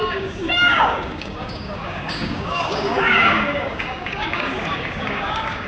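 Voices calling and chattering in a large reverberant sports hall, loudest about half a second in and again around the middle, with a few dull thuds like footsteps on the fencing piste.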